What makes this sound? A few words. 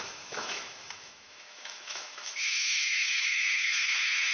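pressure bleeder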